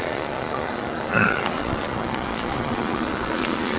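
Steady outdoor background noise, much like distant road traffic, with a few faint clicks and a brief faint sound about one and a half seconds in.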